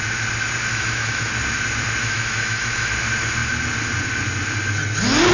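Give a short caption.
FPV quadcopter on the ground with a steady low hum and a faint thin whine.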